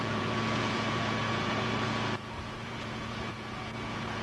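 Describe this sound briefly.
Fire engine running steadily at pumping speed, feeding the hose lines, over the rushing noise of a large fire.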